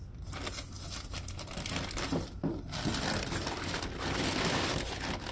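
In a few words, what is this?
plastic bag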